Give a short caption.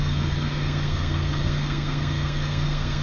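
Steady low hum with background hiss.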